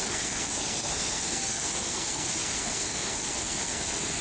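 Flash-flooded Busu River rushing steadily beneath a steel bridge, fast brown floodwater churning in rapids.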